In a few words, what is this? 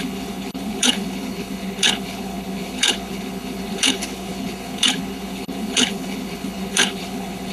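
clock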